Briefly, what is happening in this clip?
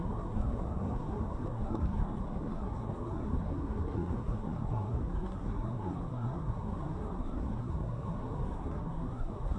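Steady, loud in-cabin drive noise of a car on a wet road: engine and tyres running.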